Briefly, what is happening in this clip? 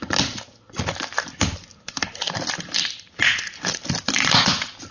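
Plastic stretch wrap and packing tape being slit with a knife and torn and crinkled off a cardboard parcel. The sound is irregular crackling and ripping with pauses.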